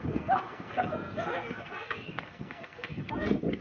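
Running footsteps slapping on a paved street, with excited voices calling out over them.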